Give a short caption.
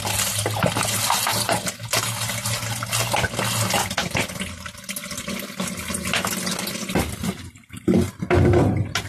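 Water poured from a plastic bottle over loose steel pedal ball bearings in a rag in a plastic tub, splashing and hissing in stretches, with many small clicks and clinks.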